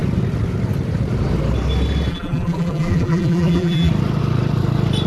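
Motorcycle engine running at low speed while riding, a steady low rumble.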